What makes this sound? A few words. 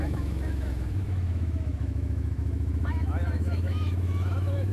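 ATV engine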